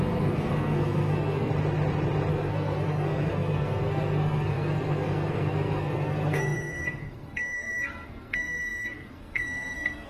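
Samsung convection microwave oven running with a steady hum that stops about two-thirds of the way through as the timer reaches zero, followed by four high beeps about a second apart signalling the end of the cooking cycle.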